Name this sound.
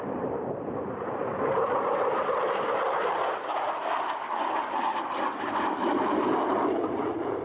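jet engine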